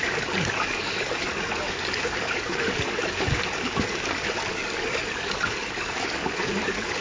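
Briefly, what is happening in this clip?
A small stream running steadily, with occasional faint clicks.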